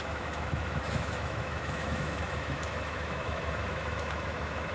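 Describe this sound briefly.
A heavy vehicle engine runs steadily under outdoor noise.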